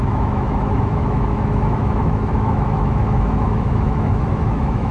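Chevrolet C8 Corvette cruising fast on the freeway, heard from inside the cabin: a steady engine drone mixed with road and wind noise, holding at one pitch.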